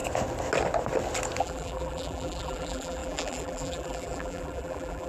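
A few light clicks and taps from handling a plastic paint tube and a wooden paint palette: several in the first second or so, one more a little past three seconds in, over low room noise with a faint steady hum.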